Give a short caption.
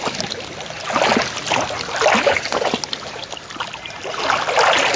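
Small lake waves lapping and splashing over stones at the water's edge, in irregular washes.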